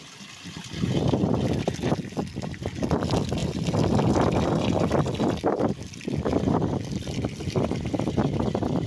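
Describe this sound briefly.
Water running in a strong steady flow.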